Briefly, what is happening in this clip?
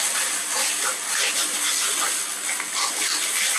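Irregular crackling and rustling of dry instant noodles being broken up by hand, with their plastic packet being handled.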